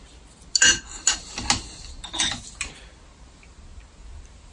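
Metal clicks and clinks of a large adjustable spanner being fitted to the forcing-screw hex of a three-leg gear puller: one sharp click about a second in, then several lighter ones over the next two seconds.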